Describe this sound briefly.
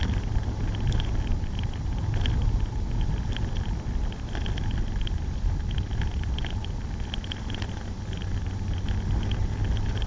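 Motorcycle engine running steadily at low road speed, heard from on board with wind noise on the microphone. A light, rapid ticking runs over the low rumble.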